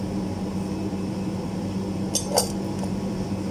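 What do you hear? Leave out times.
Light metallic clinks of a steel-rule die blade being handled and set into a hand-lever rule bender, a few scattered clicks.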